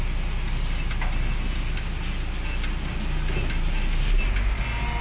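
UD Croner garbage truck's diesel engine running with a steady low rumble, a few light clicks and a brief thump about four and a half seconds in.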